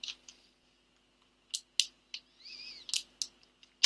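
A few scattered, faint clicks of computer keys, about eight in all, with a short high squeak that bends in pitch about two-thirds of the way through.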